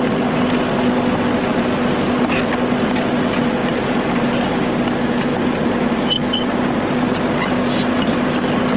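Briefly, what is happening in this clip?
Komatsu PC78US compact crawler excavator's diesel engine running steadily, a constant hum with a few scattered clicks.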